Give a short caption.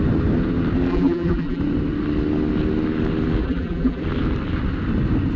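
Motorcycle engine running under way at road speed.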